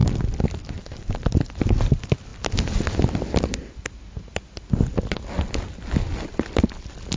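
Two fluffy makeup brushes sweeping over plastic cling film wrapped around a microphone. The result is a dense, irregular run of crinkling crackles and rustles with a low rumble beneath.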